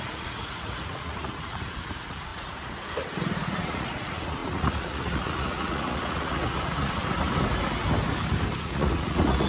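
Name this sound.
motorbike ride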